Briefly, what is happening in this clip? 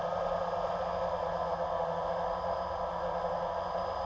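Multirotor drone's electric motors and propellers running in flight, heard close from the onboard camera: a steady, even whine made of several tones over a constant hiss.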